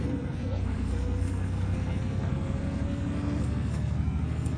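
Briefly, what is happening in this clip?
Alexander Dennis Enviro400 MMC double-decker bus (E40D chassis) running along the road, heard from inside the passenger saloon: a steady low engine and road rumble with tyre noise. Faint whines rise in pitch as the bus picks up speed.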